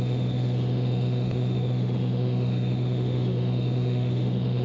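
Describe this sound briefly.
Cockpit cabin noise of a Cirrus SR22T in flight: the turbocharged six-cylinder Continental engine and propeller droning steadily at a constant pitch.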